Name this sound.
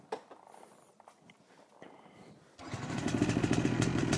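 motorcycle engine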